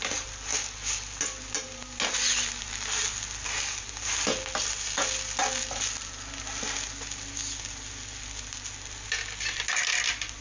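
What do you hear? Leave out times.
Omelette sizzling steadily in an aluminium frying pan, with a slotted spatula scraping and tapping against the pan in irregular strokes.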